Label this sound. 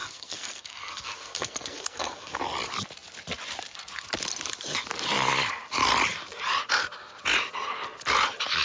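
dog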